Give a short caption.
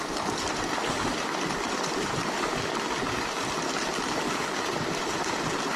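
Steady running-water noise.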